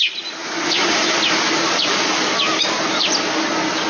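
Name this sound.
lapwing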